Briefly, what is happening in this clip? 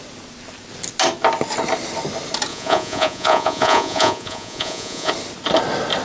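Screwdriver turning a screw to fasten the CD drive mechanism down to the player's chassis.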